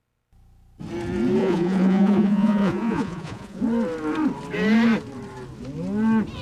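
Several cows mooing over one another, starting about a second in and stopping just before the end.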